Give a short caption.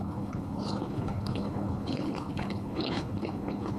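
Close-miked eating of mandarin orange segments: the segments pulled apart and chewed, giving many short, irregular clicks and crunches.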